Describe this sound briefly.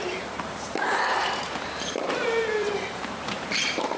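Tennis rally.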